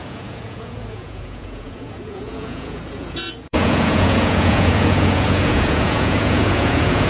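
KSRTC bus running on the road, a steady engine and road noise. It is low and quiet at first, then after a sudden cut about four seconds in it becomes loud and full.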